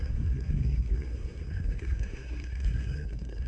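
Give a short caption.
Wind buffeting the camera microphone in an uneven low rumble.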